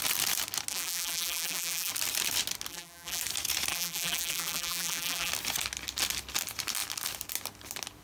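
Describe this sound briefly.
Clear plastic cellophane bag crinkling as a card of hair bows is slid into it and the bag is handled.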